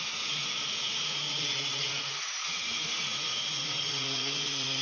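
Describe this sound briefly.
Enka Slim LY-S1004 angle grinder grinding weld beads flat on steel: a steady, loud, high-pitched grinding.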